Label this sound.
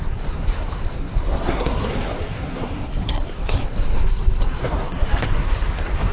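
wind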